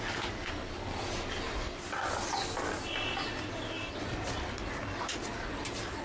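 Light handling sounds: a few sharp clicks and taps as pieces of dough are pinched off and set down on a ceramic plate, over a steady low background noise.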